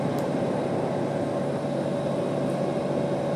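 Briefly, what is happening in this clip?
C151 train running between stations with its Mitsubishi GTO-chopper traction whine over the rumble of wheels on rail.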